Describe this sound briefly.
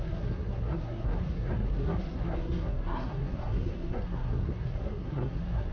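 Wind rumbling over a bicycle-mounted action camera while riding, with road and traffic noise.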